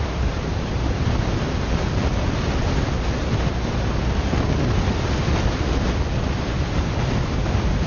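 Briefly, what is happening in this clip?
Steady, even rushing noise on the microphone.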